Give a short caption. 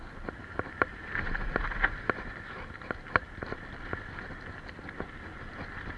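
Specialized Enduro mountain bike ridden down a rough, rocky dirt trail. The tyres, chain and frame keep up a steady rattle and rumble, with frequent irregular sharp knocks and clatters over rocks.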